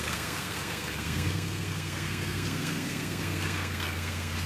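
Jeep Grand Cherokee engine running steadily under load as it drives through water, its note growing louder about one and a half seconds in, over a hiss of water.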